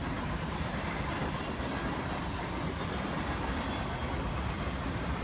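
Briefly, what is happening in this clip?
Freight cars of a mixed freight train rolling past close by: tank cars, gondolas and boxcars. There is a steady loud rumble, with the wheels clattering over the rail joints.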